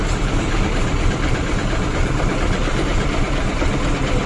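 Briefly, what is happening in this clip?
Truck diesel engine idling, a steady low rumble.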